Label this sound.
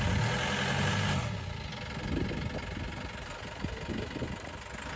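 SUV engine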